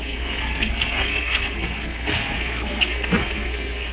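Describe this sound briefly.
Scattered clicks and light knocks of circuit boards and their metal carrier being handled and seated on a selective soldering machine, over a steady low machine hum.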